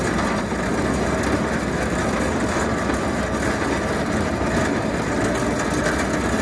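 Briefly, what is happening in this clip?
Loader's diesel engine running steadily under load while its front-mounted snow plow blade scrapes snow and ice from the road surface.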